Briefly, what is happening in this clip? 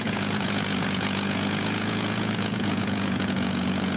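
P-51D Mustang's Packard V-1650-7 Merlin V12 engine running at a steady low idle.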